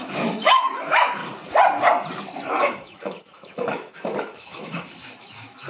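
A pack of dogs barking and yelping in play, a rapid run of short overlapping calls that is loudest and densest in the first three seconds and thins out after.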